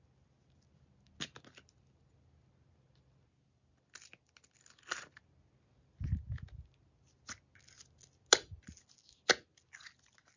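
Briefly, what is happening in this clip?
Hands working glitter slime: yellow glitter slime squeezed out of a plastic cup and pressed into a tray of other slimes. Irregular sticky crackles and clicks, some in quick runs, with short quiet gaps between.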